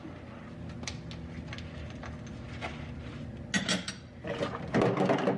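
Dishes clinking in a sink as they are hand-scrubbed with a soapy sponge: a few scattered light clinks, then a busier run of clatter over the last couple of seconds.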